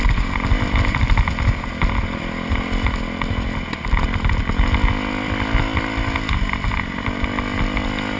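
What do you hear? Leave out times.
2001 Yamaha YZ426F's four-stroke single-cylinder engine running under a rider, its revs climbing and falling with the throttle.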